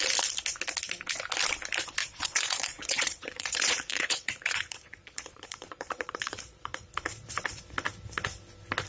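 Plastic flour bag crinkling and crackling as it is tipped and shaken to pour flour out onto a plate. The crackles come thick and fast for about five seconds, then turn sparse and fainter.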